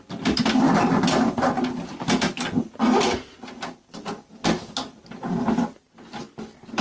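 Hands handling the case of a HZXVOGEN MIG 250 welding machine: irregular clicks, knocks and rubbing as its cover panel is worked. The welder is not running.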